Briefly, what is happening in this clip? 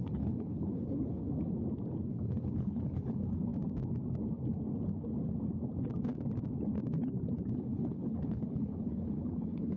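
Steady, muffled underwater rumble heard through a camera's waterproof housing, with scattered faint clicks and crackles.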